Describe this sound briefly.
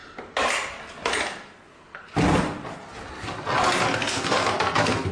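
Hard plastic parts of a smashed DJI drone being handled and packed into a cardboard box.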